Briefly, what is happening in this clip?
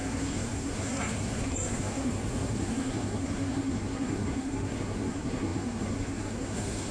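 Steady mechanical hum of a hot-air rack oven running, with a few sharp metal clanks from the steel bake rack and its trays.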